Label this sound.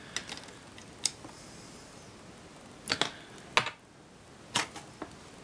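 tripod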